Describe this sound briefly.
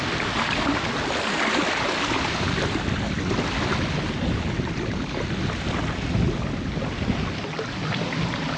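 Wind buffeting the microphone over small lake waves lapping on a sandy shore.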